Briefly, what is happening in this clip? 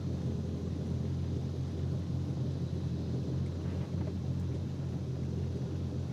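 Twin jet-drive engines of a Yamaha 242 Limited jet boat idling, heard from on board as a steady low drone that holds the same pitch and level throughout, while the boat backs slowly in reverse at idle.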